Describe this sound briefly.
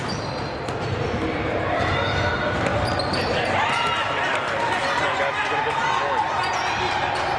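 Basketball game in progress: the ball bouncing on the court against a constant layer of overlapping voices from players and spectators.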